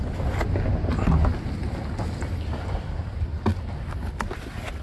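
Knocks and light clatter from lawn-tractor seats being handled and turned over: one sharp knock about a second in and another near four seconds, with smaller ticks between, over a low wind rumble on the microphone.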